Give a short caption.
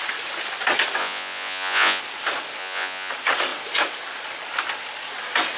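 Scattered light clicks and taps over a steady high whine.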